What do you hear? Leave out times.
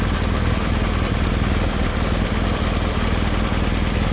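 Motorcycle engine running steadily while riding, over an even rush of wind noise on the helmet-mounted microphone.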